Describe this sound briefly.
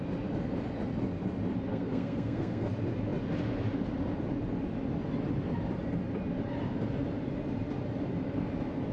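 Double-stack intermodal freight train rolling past at close range.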